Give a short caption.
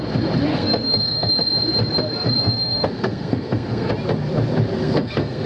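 12¼-inch gauge miniature railway train running along the track, its wheels clicking irregularly over the rails.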